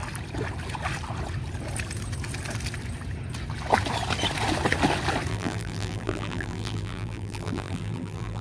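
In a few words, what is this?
swimming dog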